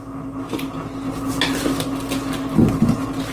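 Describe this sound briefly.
Sugared apple slices tumbling from a plastic mixing bowl into a Lodge cast iron pie pan, with about eight scattered knocks and scrapes of the bowl and a wooden spatula against the pan. A steady low hum runs underneath.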